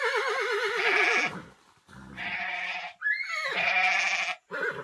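A run of farm animal calls, four or five in a row with short gaps between them; the first has a shaky, wavering pitch that falls.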